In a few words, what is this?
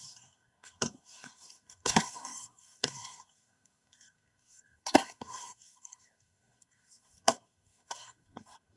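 hoe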